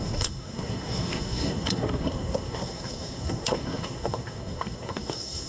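Water sloshing against the hull of a small boat, with three sharp knocks about a second and a half apart, the first the loudest.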